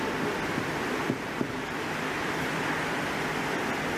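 Steady hiss of background noise in the lecture room's recording, with two faint knocks about one and a half seconds in.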